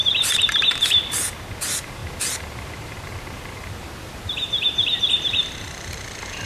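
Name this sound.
spray paint can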